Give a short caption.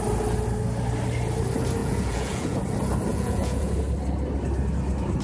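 Ride in a moving motor vehicle heard from on board: the engine runs steadily under loud road and wind noise.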